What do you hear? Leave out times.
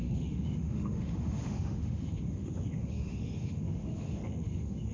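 Steady low wind rumble on the microphone, with faint scattered splashes and knocks from a paddle worked beside a plastic sit-on-top kayak.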